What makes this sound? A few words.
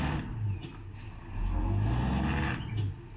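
truck engine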